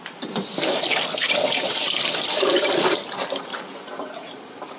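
Kitchen sink tap running for about two seconds, then shut off.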